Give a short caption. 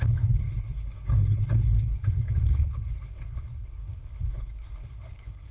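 Smaragd keelboat under sail: a loud, gusting low rumble of wind and water on the boat.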